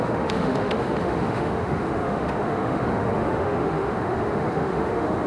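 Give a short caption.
Volcanic gas venting from a fumarole in the crater of the active Gorely Volcano: a steady, even rushing noise with no gusts or breaks.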